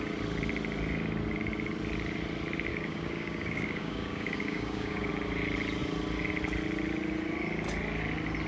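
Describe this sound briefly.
Frogs calling in a continuous chorus from flooded rice paddies, a pulsing trill repeated over and over, over the steady hum of a distant engine.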